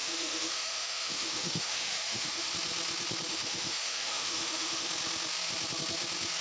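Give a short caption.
Angle grinder fitted with a sanding disc running steadily as it grinds and shapes a wooden knife handle, a continuous motor whine under the hiss of the disc on the wood.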